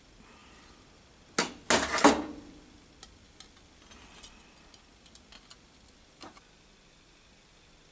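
Metal clattering as a heavy steel clamp is set onto a thin steel strip lying on a steel grating, loudest about one and a half to two and a half seconds in, followed by a few light metallic clicks and taps as the piece is handled.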